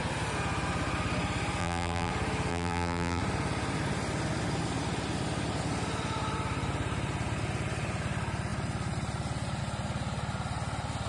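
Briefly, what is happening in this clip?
Two-wheel hand tractor's engine, rigged as a brush mower, running steadily under load as it drives through undergrowth.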